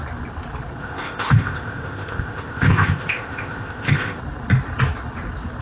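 Scattered light clicks and taps of forks on plates while people eat, the loudest about two and a half seconds in.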